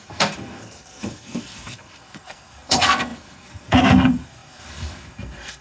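Someone rummaging through belongings in a room: a string of knocks, rubs and bumps, like drawers and furniture being handled. The loudest two come about three and four seconds in.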